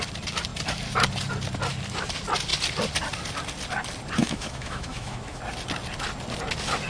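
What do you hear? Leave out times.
A dog and a white-tailed deer scuffling and trotting about on dry leaf litter.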